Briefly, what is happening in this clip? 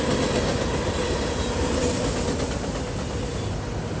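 Freight cars rolling past close by at speed: a steady, loud rumble and clatter of steel wheels on the rails.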